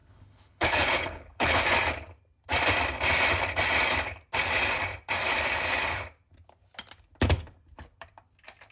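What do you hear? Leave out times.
Scattered knocks and clatters as carrot chunks are handled in a plastic chopper bowl.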